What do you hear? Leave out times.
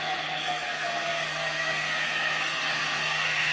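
Jet airliner passing low overhead.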